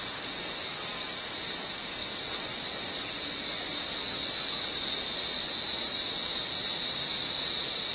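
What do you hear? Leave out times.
Rainforest insect chorus.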